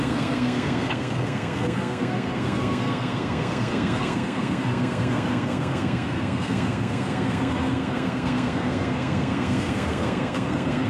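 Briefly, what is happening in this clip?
Norfolk Southern double-stack intermodal train's container well cars rolling past at close range: steel wheels running on the rails in a steady, loud, unbroken noise.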